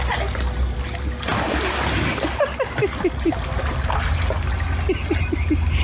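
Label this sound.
water splashing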